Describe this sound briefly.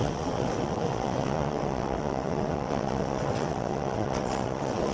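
Wheels of a Thai passenger train clattering over jointed rails, the clickety-clack of the wheels striking the rail joints along with a steady rolling rumble.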